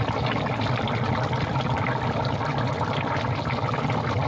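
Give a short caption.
Cauliflower, tomato and potato curry boiling hard in an iron kadai: a steady bubbling with many small pops.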